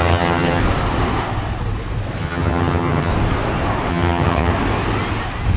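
Small ocean waves breaking and washing up the beach, with wind rumbling on the microphone.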